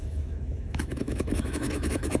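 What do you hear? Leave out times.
A coin scratching the coating off a scratch-off lottery ticket in rapid back-and-forth strokes, with a few louder scrapes among them.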